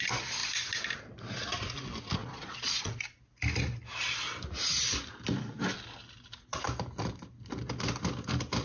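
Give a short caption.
Toys and their packaging handled up close: irregular rubbing, scraping and clicking.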